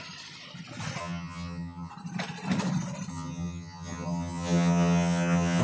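Auto-rickshaw running down the road, heard from inside the cab: a steady low motor hum with road noise, quieter at first and growing louder about three-quarters of the way through.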